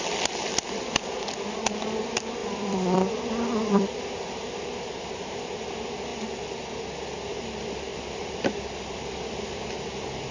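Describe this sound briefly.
Honeybees buzzing steadily around an opened hive and a sheet covered with shaken-off bees.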